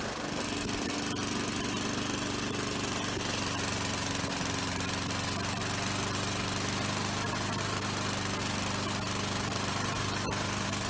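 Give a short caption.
Old Briggs & Stratton single-cylinder lawn mower engine running steadily on its first run in over ten years, after its ignition points were cleaned and a newer carburetor fitted.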